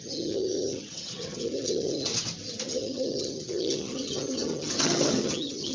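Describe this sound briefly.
Domestic pigeons cooing continually in low, pulsing phrases, broken several times by short noisy bursts.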